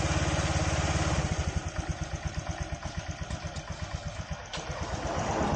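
Honda Vario 125's liquid-cooled single-cylinder four-stroke engine idling as it warms up, with the radiator cap off after a coolant refill. It runs as an even, rapid pulse that drops in level and slows slightly about one and a half seconds in.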